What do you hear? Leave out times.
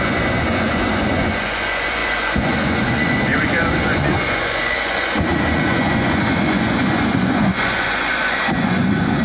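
Jet engine of a jet-powered school bus whining steadily.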